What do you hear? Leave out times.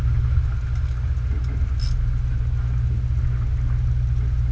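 Fishing boat's engine running steadily, a constant low rumble.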